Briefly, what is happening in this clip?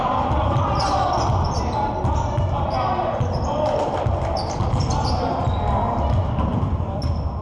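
Basketballs bouncing and thudding on a hardwood gym floor during a pickup game, with players' voices calling out indistinctly, all echoing in a large gym.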